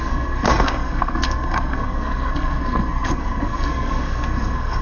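Chewing with a full mouth: a few short wet clicks and smacks, the sharpest just under a second in, over a steady electrical hum with a thin whine.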